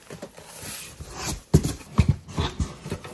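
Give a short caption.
A cardboard box opened by hand: tape is peeled from the seam, the flaps are pushed open and the plastic- and bubble-wrapped parts inside are handled. The sound is irregular scraping and crinkling.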